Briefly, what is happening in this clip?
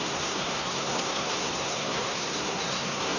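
Steady rain hitting a truck's windshield, heard from inside the moving cab, blended with the even hiss of tyres on the soaked highway.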